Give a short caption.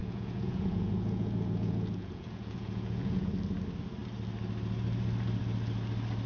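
Chevrolet Silverado pickup's engine running as the truck is driven slowly, its note shifting up and down several times.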